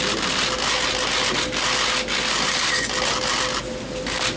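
Many press cameras' shutters clicking in rapid, overlapping volleys as photographers shoot a posed group, thinning out near the end. A faint steady hum runs underneath.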